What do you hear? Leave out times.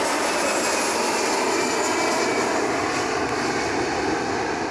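Two Airbus A320-family jet airliners at takeoff thrust, one after the other. Each is a loud, steady jet engine noise with whines that fall in pitch as the aircraft climbs away.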